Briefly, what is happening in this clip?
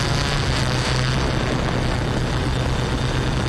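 Yuneec Typhoon Q500 quadcopter's motors and propellers running steadily in flight: a constant low hum over a rushing noise.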